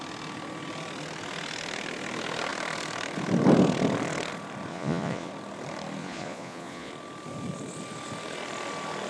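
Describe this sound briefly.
A helicopter comes in and lands, its rotor and engine noise easing off as it settles on the pad, with a thin whine that slowly falls in pitch. Several short thumps break in along the way.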